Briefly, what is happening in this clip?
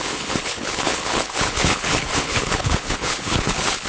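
Plastic packaging crinkled and crushed by hand right against the microphone, making a dense, fast crackle of many small pops.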